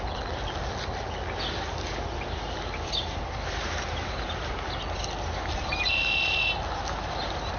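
A small bird chirping a few times, then giving a short rapid trill about five and a half seconds in, over faint steady background noise.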